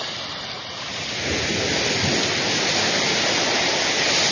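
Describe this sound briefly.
Small waves from a calm sea washing up a sandy beach, the wash swelling and falling back in slow surges.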